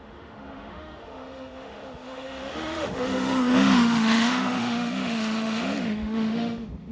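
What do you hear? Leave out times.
Rally cars' engines at full throttle racing past on a desert track, in two separate passes.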